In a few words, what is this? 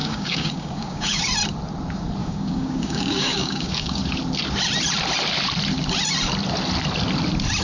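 fishing reel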